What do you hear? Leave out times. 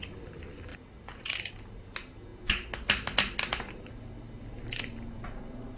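Socket ratchet and click-type torque wrench working engine bracket bolts.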